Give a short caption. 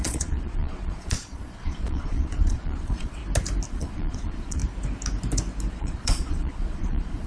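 Computer keyboard typing: irregular, separate keystrokes as code is entered, over a low steady hum.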